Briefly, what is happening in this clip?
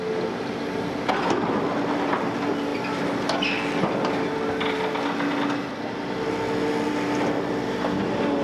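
Liebherr R930 demolition excavator working with a hydraulic demolition shear: engine and hydraulics running under load, with a whine that comes and goes at two pitches, over continual clattering and crashing of falling metal and concrete debris.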